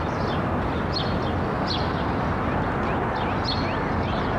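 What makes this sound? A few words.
birds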